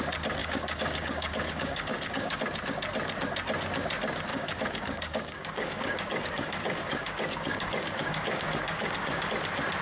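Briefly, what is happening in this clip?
A small flywheel stationary engine running with a fast, even knock.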